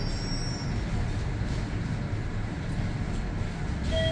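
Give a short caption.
Cabin sound of a London Underground Northern Line 1995 Stock train drawing to a stop at a platform: a steady low rumble.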